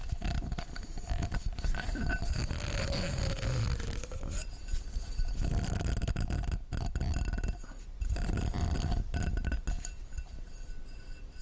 Sound effects > Objects / House appliances
Squeezing-glass-with-fingers
A stereo recording of squeezing an empty glass with my fingers that I've made in order to create some surface/texture sound with a bit of tension for a horror short I'm making. Recorded with Zoom H5.
fingers, squeeze, surface